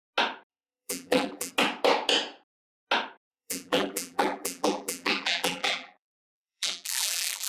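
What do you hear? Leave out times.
Small metal magnetic balls snapping together: clusters of sharp clicks and clacks as blocks of magnet spheres are joined.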